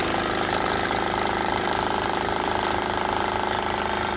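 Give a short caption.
PM Research No. 3 model steam engine running on steam from its boiler, with a rapid, even clatter of beats.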